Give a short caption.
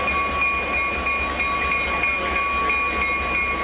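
Diesel locomotive engine running as the locomotive rolls slowly past, a steady high whine over a low throbbing rumble.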